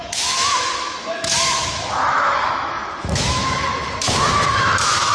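Kendo bout: five sharp cracks about a second apart from bamboo shinai striking and feet stamping on the wooden floor, mixed with the fencers' shouted kiai, echoing in a large gym.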